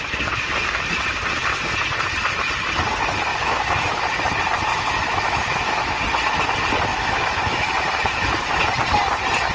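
Passenger train running at speed, a steady rumble of wheels on the rails heard from inside the moving coach.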